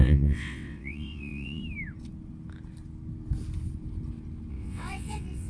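A single whistled note about a second long that rises, wavers at the top and then slides down, heard over a low steady background rumble.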